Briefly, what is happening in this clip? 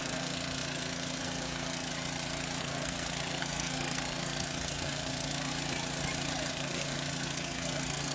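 Small petrol engine of a portable generator powering an electric fishing rig, running steadily with an even hum.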